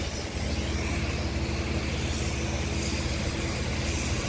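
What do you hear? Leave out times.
Floodwater torrent rushing through a street: a loud, steady roar with a deep rumble underneath.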